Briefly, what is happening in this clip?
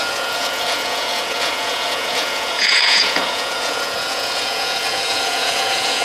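Columbia BC Higham-amplifier cylinder phonograph running.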